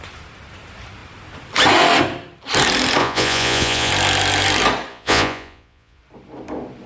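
Cordless drill driving a 2 7/8-inch HeadLok screw through a caster's mounting plate into the workbench's wooden leg: a short burst about one and a half seconds in, a longer run of about two seconds, then a brief final burst.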